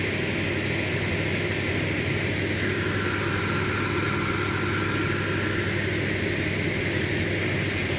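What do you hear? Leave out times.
Bangladesh Railway intercity passenger train rolling slowly past on the track: a steady, loud mechanical drone with the rumble of coach wheels on the rails.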